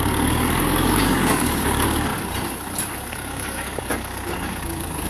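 Kubota M6040SU tractor's four-cylinder diesel engine running under load as the front blade pushes soil and brush. It is louder for the first couple of seconds, then eases off.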